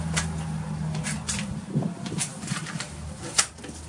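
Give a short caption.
Light clicks, taps and rattles of small hard objects being handled.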